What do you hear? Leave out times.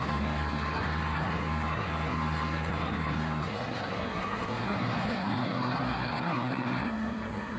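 Diesel engine of a double-decker bus running close by, its note shifting in pitch a few times.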